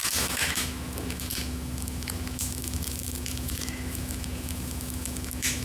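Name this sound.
plastic wrapper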